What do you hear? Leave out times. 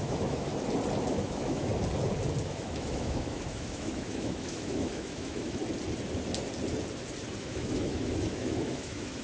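Steady rain with rolling thunder rumbling underneath in long swells.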